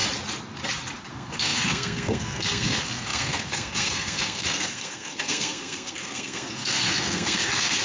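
Empty wire shopping cart rattling loudly as it is pushed over a concrete sidewalk, its wheels and metal basket going clackity-clackity. The rattle gets louder about one and a half seconds in and again near the end.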